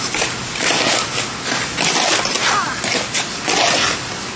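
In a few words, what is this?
knocks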